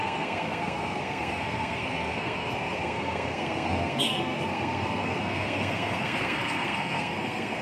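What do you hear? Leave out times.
City bus traffic passing: steady engine and road noise from large buses and other vehicles.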